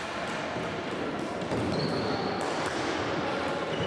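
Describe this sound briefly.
Floorball play echoing in a large sports hall: rapid clicks and knocks of sticks and the plastic ball, players' footsteps and the general din of the game, with two brief high squeaks.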